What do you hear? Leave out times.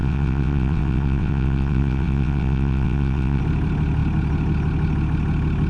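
Diesel engine of a Kato truck-mounted mobile crane running steadily while the crane swings its boom around.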